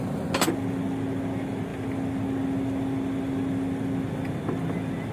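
A steady machine hum, with a single sharp knock about half a second in.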